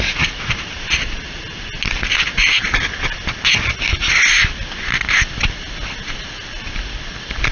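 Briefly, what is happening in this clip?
Handling noise from a handheld camera: irregular scratching, rubbing and knocks as the camera and its microphone brush against clothing while it is moved about. There is a couple of sharper knocks late on.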